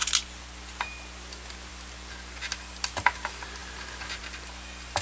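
A few light, scattered clicks and taps of small pickup springs being gathered from a guitar body with a wooden stick and fingers. There is one click at the start, one about a second in, a cluster about three seconds in and one near the end, over a faint steady hum.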